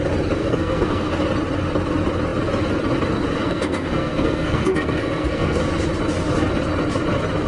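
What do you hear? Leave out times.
Diesel engines of a road roller and a JCB 3DX backhoe loader running steadily at low speed, an even low drone.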